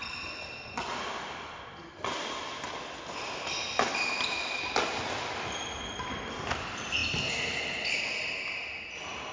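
Badminton rally: sharp racket strikes on the shuttlecock about once a second, mixed with short high squeaks of shoes on the court floor.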